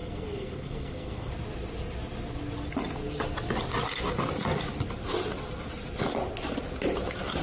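Grinding discs handled and set back into their cardboard box, then the box lid folded shut: a few sharp clicks and knocks with cardboard rustling, starting about three seconds in.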